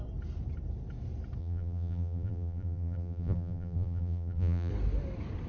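A steady low rumble, with faint light ticks about three a second that stop about four and a half seconds in.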